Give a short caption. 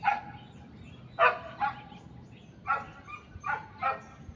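A dog barking repeatedly, in single barks and short runs.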